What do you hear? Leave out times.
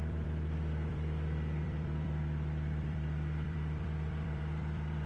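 Kioti tractor's diesel engine running steadily while its front-end loader scoops, lifts and carries a bucket of sawmill dust, with a thin steady whine over the engine note.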